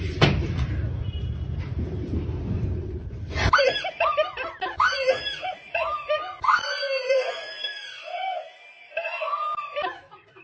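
A woman screaming in fright, a string of high, broken shrieks starting about three seconds in and dying away near the end.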